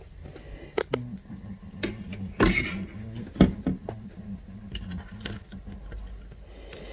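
Handling noise right at the microphone as the phone and fingers move against skin: scattered clicks and short rubs, the loudest about two and a half seconds in and again a second later, over a steady low hum.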